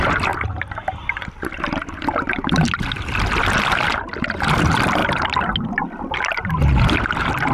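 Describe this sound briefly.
A scuba diver breathing through a regulator underwater.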